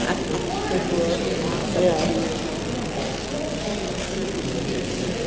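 Indistinct murmur of several people talking at once, with no words clear.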